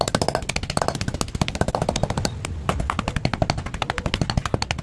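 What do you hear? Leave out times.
Chalk being crushed in several short clips: dense, rapid crackling and crunching as the chalk crumbles, first squeezed by hand.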